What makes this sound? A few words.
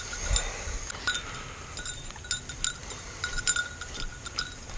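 dog bell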